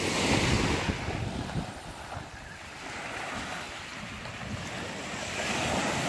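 Surf washing against the jetty rocks, with wind buffeting the microphone. It is a steady rushing noise that swells about half a second in and again near the end.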